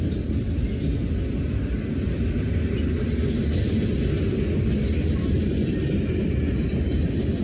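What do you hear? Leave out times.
Freight train cars rolling past.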